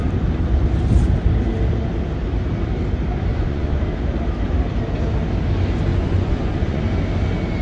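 Car driving: a steady low rumble of road and tyre noise.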